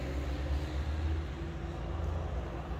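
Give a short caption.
Diesel tractor engines and cars passing by in procession, with a steady low engine rumble throughout.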